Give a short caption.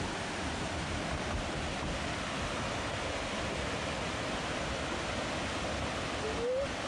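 Steady rushing of a whitewater creek in a canyon, an even hiss.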